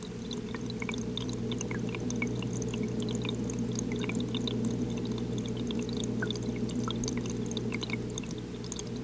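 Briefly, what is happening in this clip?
Sound inside a running aquarium, heard through the water: a steady low hum with many faint, scattered ticks and crackles.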